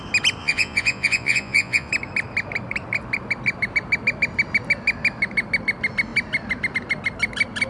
night sounds in boat marina, Helsinki
recorded during the emporal soundings workshop